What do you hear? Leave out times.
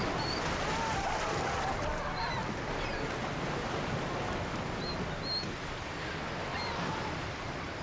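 Sea water washing against a rocky shore.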